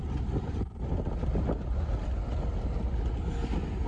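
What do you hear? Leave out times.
Steady low rumble of a moving vehicle heard from inside, with wind buffeting the microphone.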